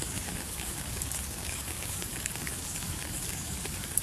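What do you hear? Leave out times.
Steady rain falling on a puddle and gravel path: a fine, even hiss with scattered sharper drips.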